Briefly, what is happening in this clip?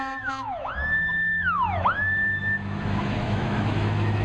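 Fire engine sirens.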